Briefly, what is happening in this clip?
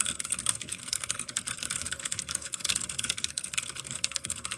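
Fast touch-typing on a Das Keyboard mechanical keyboard with tactile Cherry MX Brown switches.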